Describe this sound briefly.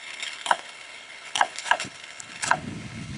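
A kitchen knife chopping cilantro roots on a wooden cutting board.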